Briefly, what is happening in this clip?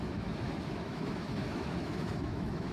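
Ocean surf breaking and washing around horses wading through the waves, with their legs churning the water, heard through steady wind noise on the microphone.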